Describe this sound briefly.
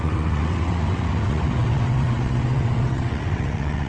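Heavy truck engine running under load with a steady low drone and road noise.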